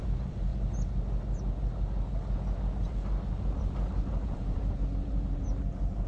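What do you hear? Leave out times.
Wind buffeting the microphone: a loud, fluttering low rumble.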